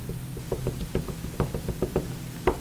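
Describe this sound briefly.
Black ink pad dabbed repeatedly against a stamp.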